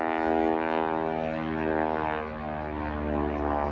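Stearman biplane's radial engine and propeller in a steady drone during aerobatics, growing fainter after about two seconds.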